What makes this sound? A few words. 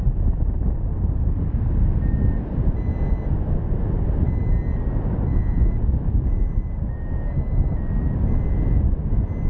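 variometer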